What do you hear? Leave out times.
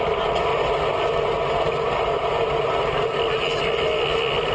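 Steady wind rush on the microphone of a camera mounted on a moving road bike, mixed with tyre noise from the road; the level stays even throughout.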